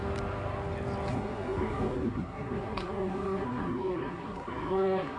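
Light propeller aircraft flying overhead, its engine and propeller droning steadily.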